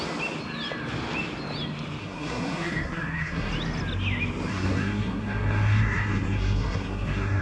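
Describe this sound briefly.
Birds calling at the riverside, with many short calls repeated throughout.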